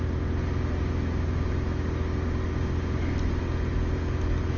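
Steady low hum of background room or equipment noise, with a few computer keyboard keystrokes clicking from about three seconds in.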